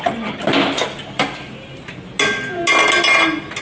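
Metal pipe clanking: a couple of lighter knocks, then a sharp ringing clank about two and a half seconds in and a quick run of ringing clanks just after three seconds.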